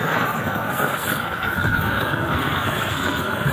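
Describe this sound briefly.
Gas roofing torch burning steadily, its flame rushing as it melts the bitumen along the seam of a torch-on waterproofing membrane.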